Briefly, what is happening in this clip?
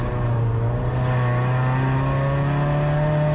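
The tuned 250 bhp diesel engine of a SEAT Ibiza, heard inside the cabin under hard acceleration.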